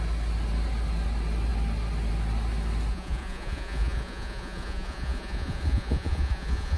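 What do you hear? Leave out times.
Suzuki Carry mini dump truck's engine idling steadily.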